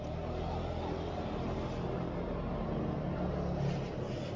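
A motor vehicle's engine running close by on the street, a steady low hum that swells briefly about three and a half seconds in, with plastic-bag rustling near the end.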